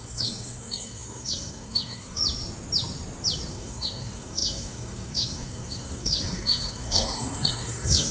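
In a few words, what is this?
bird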